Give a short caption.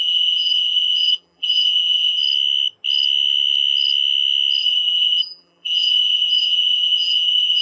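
Snowy tree cricket singing.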